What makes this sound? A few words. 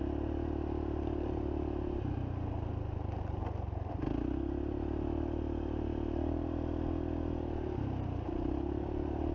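ATV engine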